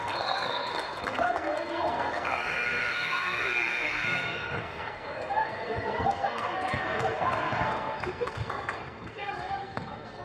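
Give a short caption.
Youth basketball game in a gym.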